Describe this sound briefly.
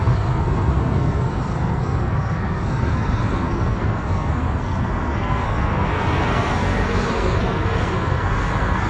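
A small FPV quadcopter's motors whining faintly in the distance, rising and falling in pitch a few times as the throttle changes. Underneath runs a steady rushing outdoor noise.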